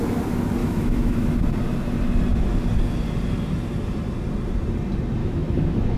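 Passenger train coaches passing close by at speed: a steady rumble of wheels on the rails, getting louder with heavy low thumps near the end as a power car goes past.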